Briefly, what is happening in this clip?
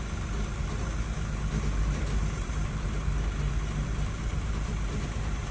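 Old Ashok Leyland trailer truck's diesel engine running steadily at low speed, with a constant low rumble under wind and road noise.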